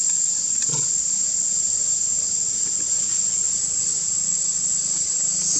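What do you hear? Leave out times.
Steady, high-pitched drone of an insect chorus.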